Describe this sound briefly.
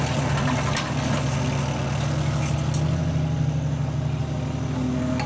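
Excavator diesel engine running steadily, with irregular sharp knocks and cracks from concrete rubble being broken in a Baughans 18-inch hydraulic bucket crusher.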